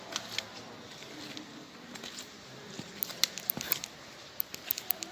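Footsteps going down stairs: irregular sharp clicks and taps, a few at first and bunched in the second half, over a steady hiss.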